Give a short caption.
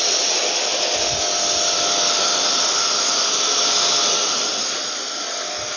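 Pressure washer running, its water jet spraying the coil fins of an air conditioner's outdoor condenser unit to rinse the dirt off, with a steady hum from the washer under the hiss of the spray.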